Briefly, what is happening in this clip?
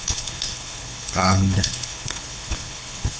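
Computer mouse buttons clicking.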